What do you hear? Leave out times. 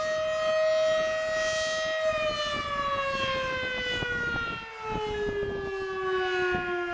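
Model 5B outdoor warning siren sounding a wail for its weekly test.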